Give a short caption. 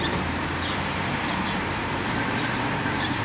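Street ambience.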